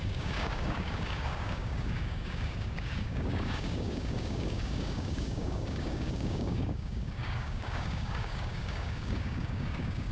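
Wind buffeting the microphone with a heavy, steady rumble as the skier glides downhill, with the skis' edges hissing and scraping on packed snow in repeated surges.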